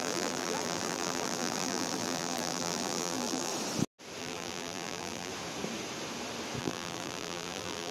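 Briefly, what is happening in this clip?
Rushing water from a rocky mountain stream and its small falls, a steady hiss of water noise.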